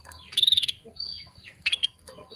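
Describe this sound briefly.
Female domestic canary calling.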